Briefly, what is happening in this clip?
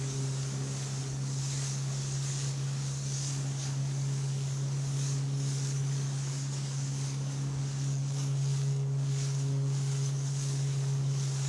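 Jet ski engine running low.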